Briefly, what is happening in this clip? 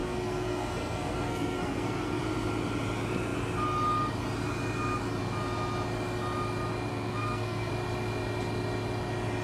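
Diesel engine of a railway work vehicle running steadily as it travels along the track, with an alarm giving short, evenly spaced beeps.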